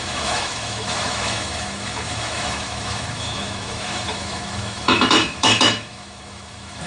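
Pumpkin curry sizzling in a steel pot while a spatula stirs it. About five seconds in, the spatula knocks and scrapes against the metal pot several times in quick succession, with one more knock near the end.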